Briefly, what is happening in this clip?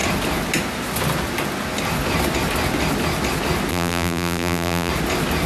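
Light, rapid ticking from a DeMarini Zoa composite bat being rolled back and forth through the rollers of a hand-operated bat-rolling machine during a heat-roll break-in.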